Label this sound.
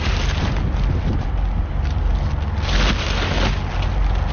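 tarp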